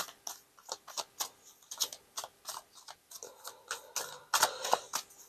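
A deck of tarot cards being shuffled by hand: faint, irregular soft clicks and slaps of the cards against each other, a few a second, growing busier near the end.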